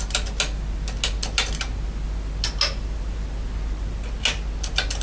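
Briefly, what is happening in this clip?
Keys of a Toshiba TOSCAL BC-1411 nixie tube calculator clicking as numbers are keyed in. The presses come in quick runs of several clicks with short pauses between runs.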